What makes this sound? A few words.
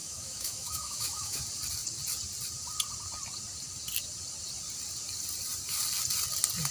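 dry leaves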